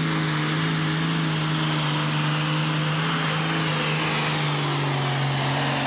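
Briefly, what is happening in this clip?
Super Farm pulling tractor's turbocharged diesel engine running hard at high revs under load while pulling the sled, at a steady pitch.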